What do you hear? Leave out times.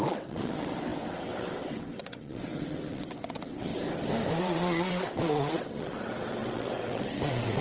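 Electric chainsaw cutting a log.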